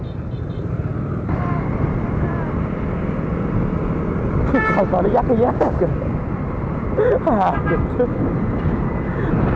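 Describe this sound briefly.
Riding a motorbike along a busy highway: steady engine, tyre and wind noise that grows slowly louder, with other traffic around and brief voices.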